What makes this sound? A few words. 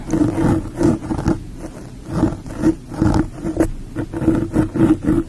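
cotton swab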